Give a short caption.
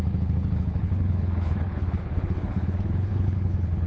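Motorcycle with a loud aftermarket exhaust (blayer) running at a steady cruising speed.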